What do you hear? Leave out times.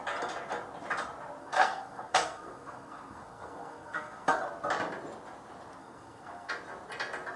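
Steel plates clanking and scraping against steel framing as they are handled and set in place: a dozen or so scattered metal knocks.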